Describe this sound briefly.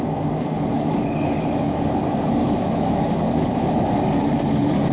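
Two DB Class 218 diesel-hydraulic locomotives running past, their diesel engines droning steadily.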